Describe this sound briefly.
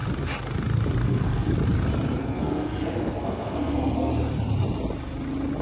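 Motorcycle engine running steadily while riding along the road at speed, heard from on the bike, with a noisy rush over the low engine hum.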